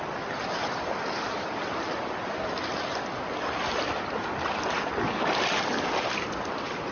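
Shallow river water rushing steadily over rocks, with splashes from a hiker's shoes wading through it in the second half.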